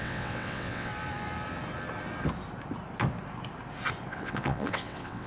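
Car's electric window motor running for about two and a half seconds, the sound of the driver's window being lowered at a drive-thru, then a few sharp clicks and knocks.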